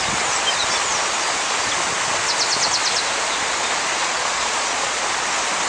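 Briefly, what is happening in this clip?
Steady rushing outdoor noise, like wind or moving water.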